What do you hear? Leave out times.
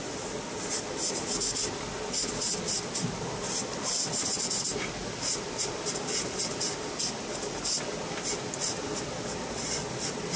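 Alcohol marker tip stroking over cardstock while colouring in a stamped image: faint, scratchy strokes in short runs, with brief pauses between runs.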